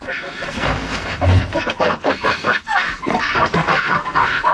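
A flock of domestic ducks and chickens calling all at once, a busy overlapping mix of quacks and clucks, as a bowl of grain is brought to them at feeding time.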